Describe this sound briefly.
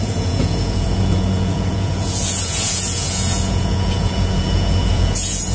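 EMD WDP4D diesel-electric locomotive's two-stroke V16 engine humming steadily as it hauls a passenger train, heard together with the clatter and rushing noise of the moving coaches.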